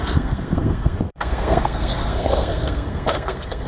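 Skateboard wheels rolling on a concrete ramp, a steady low rumble, with a few sharp clacks of the board near the end. The sound drops out briefly about a second in.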